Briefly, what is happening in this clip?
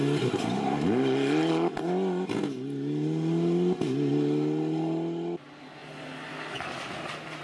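Ford Fiesta rally car's turbocharged four-cylinder engine pulling hard at high revs. It climbs in pitch and drops back at each gear change, with lifts and blips for corners. There are several short passes, each breaking off suddenly.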